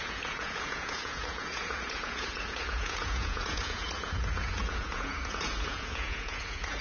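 Badminton doubles rally in a sports hall: irregular sharp taps of racket strings striking the shuttlecock, with players' footsteps thudding on the court over a steady hall noise.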